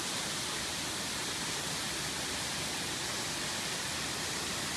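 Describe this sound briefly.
Waterfall of the Big Sioux River in full flow, brown water pouring over rock ledges in a steady, even rush of sound.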